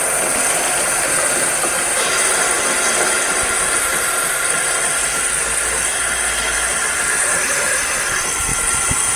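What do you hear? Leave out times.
Saeco Royal Cappuccino's steam milk frother running: a steady hiss as it draws milk from a bottle and dispenses foamed milk into a cup.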